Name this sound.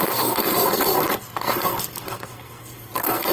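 piston ring filer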